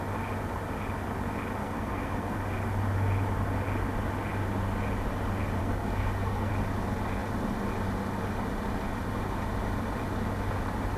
Sound effects > Objects / House appliances
A fan running, both in low and high speeds
air, air-conditioning, ac, appliance